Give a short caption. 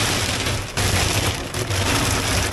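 Thin clear plastic sheeting crinkling and rustling close by as it is handled and pushed down into a large earthenware crock to line it. The rustle is continuous and comes in uneven, louder waves.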